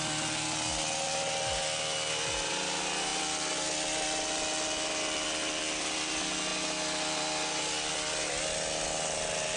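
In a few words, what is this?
hedge trimmer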